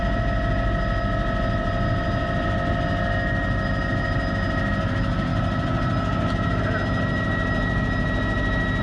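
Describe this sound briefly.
Helicopter in flight heard from inside its cockpit: a steady engine and rotor drone with several constant whining tones over it.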